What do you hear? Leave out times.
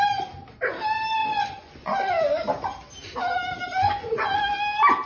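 Australian cattle dog whining and yowling in excited greeting.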